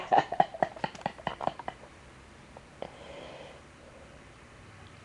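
A person's breathy chuckling: rapid short pulses, about seven a second, fading out over about two seconds. Then a quiet room with one faint click about three seconds in.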